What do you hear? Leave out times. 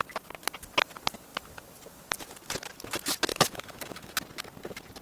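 Fast, irregular clicking and clattering of kitchen work (a knife tapping a cutting board, steel bowls and utensils knocking), sped up with the timelapse.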